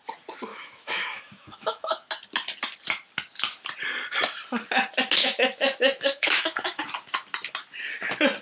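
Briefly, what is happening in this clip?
A cardboard package being torn open, a fast run of sharp ripping and rustling crackles.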